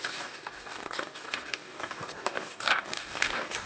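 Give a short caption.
Printed paper pages rustling and crinkling as they are handled and shuffled, with scattered light clicks and taps.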